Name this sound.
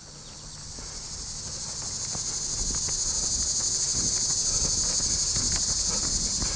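insects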